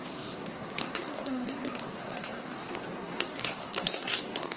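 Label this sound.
plastic packaging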